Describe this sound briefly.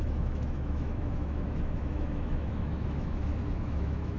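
Road and engine noise inside a moving vehicle's cabin: a steady low rumble that does not rise or fall.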